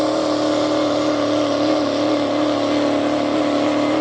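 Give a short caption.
Diesel pulling-truck engine running steadily, with a thin whistle that climbs slowly and evenly in pitch.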